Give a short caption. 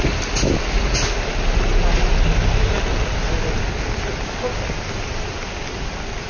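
Street traffic in the rain.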